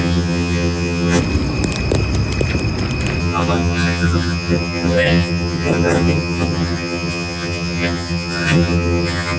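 A few sharp knocks of a cricket bat striking the ball, with short distant shouts from fielders, over a steady high-pitched insect call.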